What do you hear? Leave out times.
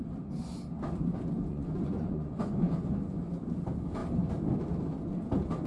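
GWR auto coach running along the line, heard from its driving compartment.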